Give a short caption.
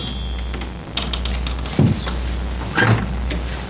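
A wooden door being opened by hand as someone steps through it: a few short knocks and clicks over a low steady hum.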